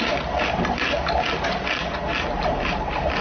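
Chewing crunchy batter-coated peanuts, with irregular crisp crunches every half second or so.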